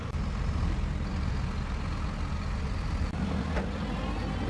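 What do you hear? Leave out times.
Shantui crawler bulldozer's diesel engine running steadily under load as the dozer pushes a pile of dirt with its blade.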